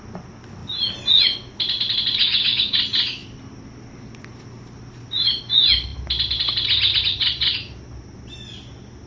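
Recorded American robin call played from the sound box of a 2000-era Wild Republic Audubon plush robin. It plays twice, each time a couple of short sharp notes followed by a fast chattering run, with one brief note near the end.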